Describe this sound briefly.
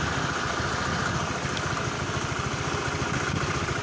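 Honda Air Blade scooter's single-cylinder engine idling steadily, with an even low pulsing. The scooter suffers hesitation and weak power, which the shop traced to an oxygen sensor reading too high a voltage.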